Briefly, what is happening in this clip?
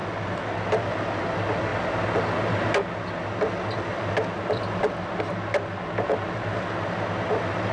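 Wooden spatula stirring and scraping a thick flour dough in a non-stick pan, with irregular sharp knocks against the pan, over a steady low hum. The dough is being cooked until it clumps and dries.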